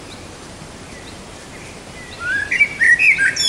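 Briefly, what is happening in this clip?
Woodland birdsong.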